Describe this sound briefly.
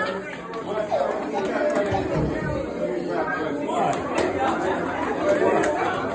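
Indistinct chatter of several voices talking at once.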